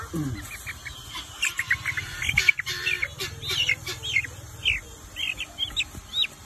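A young barred chicken gives repeated short, high-pitched distress chirps while it is held and handled. The chirps come every half second or so, and more steadily in the second half.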